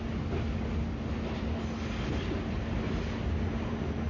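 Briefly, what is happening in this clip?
R46 subway car running on the rails, heard from inside: a steady loud rumble of wheels on track with scattered rail clacks.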